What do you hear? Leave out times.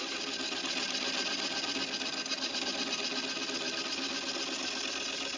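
A gouge cutting into a birch log spinning on a wood lathe, roughing the log down.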